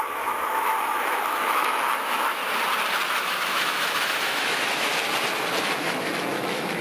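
Jet engines of a formation of Aermacchi MB-339 jet trainers passing overhead: a steady jet noise that deepens somewhat in the second half.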